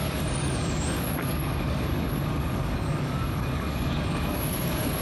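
Steady low rumble of vehicle noise, with one brief sharp sound about a second in.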